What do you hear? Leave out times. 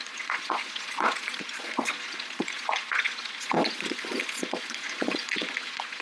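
Pestle grinding coriander seeds in a mortar: irregular clicking and scraping strokes, over a steady sizzle of potatoes frying in pans.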